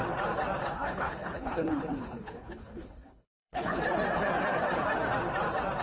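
Canned audience laughter, many voices laughing at once, cutting off about three and a half seconds in and starting again a moment later.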